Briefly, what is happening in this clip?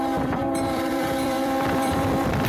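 Diesel locomotive air horn sounding a multi-note chord.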